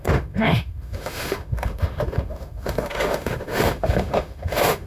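Cardboard window box of a model car being opened by hand: irregular rustling and tearing of the packaging. There is a sharp rip just after the start and louder ones about four and five seconds in.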